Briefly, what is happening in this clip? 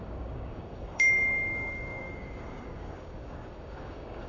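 Steady city street traffic noise.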